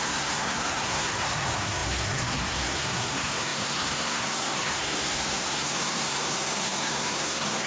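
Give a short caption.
Small waterfall cascading down a rock face.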